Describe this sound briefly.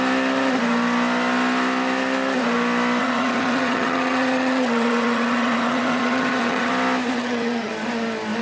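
Onboard sound of an LMP2 prototype's Gibson 4.2-litre V8 racing engine under full load.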